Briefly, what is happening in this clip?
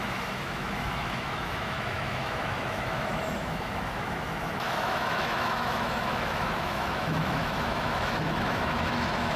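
Distant city traffic noise: a continuous rumble and hiss, with a low steady hum.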